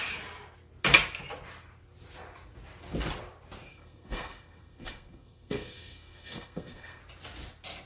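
Plastic building-toy rods and connectors being handled and pulled apart on a tabletop: a string of irregular clicks, knocks and rattles, the loudest about a second in.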